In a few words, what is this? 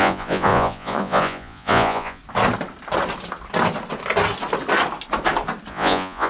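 footsteps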